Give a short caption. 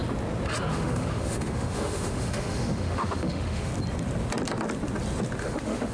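Steady low rumble of background noise with scattered small clicks and scrapes as a plastic mesh radiator grille is worked into a car's front bumper intake by hand.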